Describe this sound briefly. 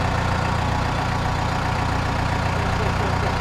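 Compact tractor's engine running steadily at low speed as the tractor creeps forward carrying a metal carport building on its hitch and forks.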